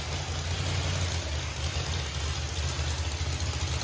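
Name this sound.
car engine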